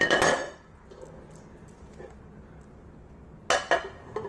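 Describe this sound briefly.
Dishes and metal utensils clinking and clattering on a kitchen counter.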